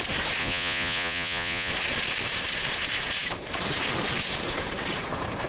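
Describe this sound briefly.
Bottling-line machinery running.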